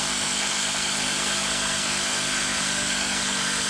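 DeWalt DCF890 cordless impact wrench, converted to a 1/4-inch hex anvil, running steadily under load on a long fastener in a wooden stump.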